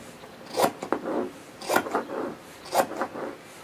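Scissors snipping through fabric, three short cuts about a second apart.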